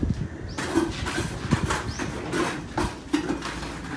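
Steel trowel scraping and knocking against a plastic bucket and a flat board as wet mortar is scooped up for plastering, with a few sharp knocks among the scraping.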